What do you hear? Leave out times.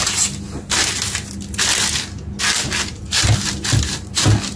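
Parchment paper crinkling and rustling as hands lay it over a baking pan and smooth it down.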